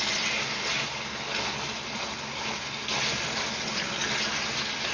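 Food sizzling steadily in a hot frying pan as it is stirred with a spatula, with two brief knocks of the spatula against the pan.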